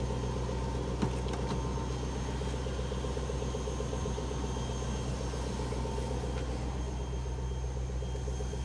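Range Rover Sport engine idling steadily, a low, even rumble. A single light click comes about a second in.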